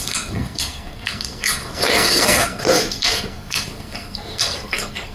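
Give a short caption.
A person eating boiled dumplings from a bowl of hot broth: wet slurps and sips from the bowl's rim, with chewing and small wet mouth clicks.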